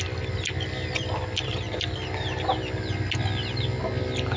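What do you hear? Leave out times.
Chickens clucking and short high chirps in the background throughout, with about six sharp clicks scattered through and a steady low hum underneath.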